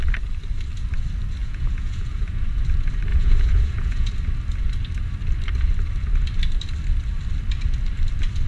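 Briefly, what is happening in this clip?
E-mountain bike ridden over a rough trail: a steady low rumble of wind on the microphone.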